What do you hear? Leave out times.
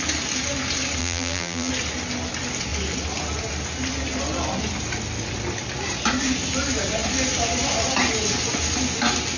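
Eggs sizzling on a flat steel griddle, with a metal spatula scraping and tapping on the plate as they are turned and chopped.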